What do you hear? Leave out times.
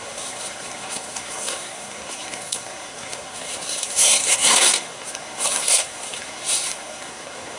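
Cardboard being torn and its edges picked and ripped apart by hand, a dry rasping and crackling that comes in several long stretches, with a few scissor snips.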